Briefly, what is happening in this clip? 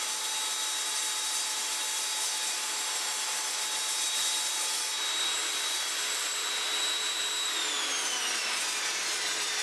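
Evolution Rage 5-S table saw with its 10-inch blade running and cutting a sheet fed through on the sliding carriage, a steady cutting noise over a high motor whine.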